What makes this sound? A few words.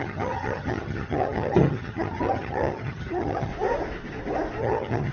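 puppies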